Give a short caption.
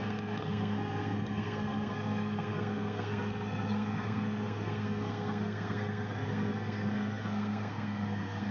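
Caterpillar D6R XL bulldozer's diesel engine working steadily.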